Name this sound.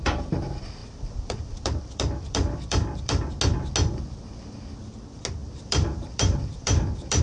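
hammer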